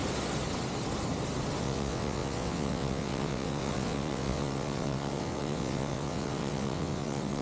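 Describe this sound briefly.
Waterfall, Shoji Falls, pouring in a steady, unbroken rushing noise, its flow high from swollen streams.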